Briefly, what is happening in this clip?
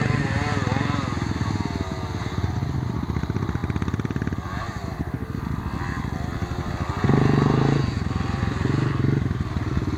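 Dirt bike engines revving, their pitch climbing and dropping again and again as the bikes accelerate and slow.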